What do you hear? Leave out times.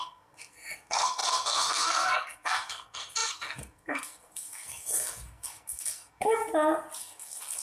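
A young boy's breathy, whispered vocal sounds in a string of short bursts.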